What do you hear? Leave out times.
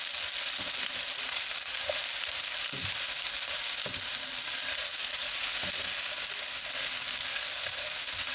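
Shredded cabbage, carrot and green chilies sizzling as they are stir-fried in oil, with a wooden spatula scraping and clicking against the pan now and then.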